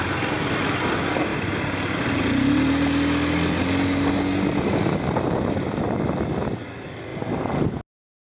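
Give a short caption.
Quad bike (ATV) engine running as it is ridden along a dirt track.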